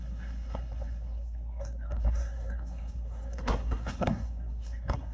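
A baby eating by hand at a high chair makes a few soft clicks, mouth smacks and light thumps, clustered about two seconds in and around four seconds, over a low steady hum.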